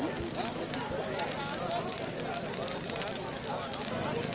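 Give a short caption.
Indistinct chatter of a crowd talking at once, with scattered crackles and pops from a large wood bonfire burning.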